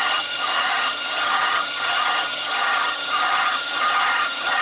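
A drill spinning a Mazda BP valve against its seat through a rubber hose during valve lapping. The coarse lapping compound gives a gritty scraping over the drill motor's steady whine. The grit swells and eases about three times every two seconds as the pressure is pulsed to spread the compound evenly.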